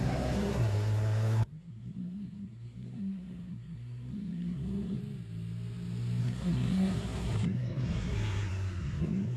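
Honda Pioneer 1000-5 side-by-sides accelerating flat out in a drag race, their engine pitch climbing and stepping back down several times as the transmissions shift. The first moments are loud and close from on board; after about two seconds the engines sound more distant and grow louder as the machines come closer.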